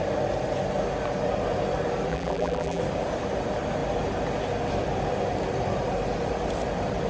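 Steady loud roar of commercial kitchen equipment, with a few faint knocks over it.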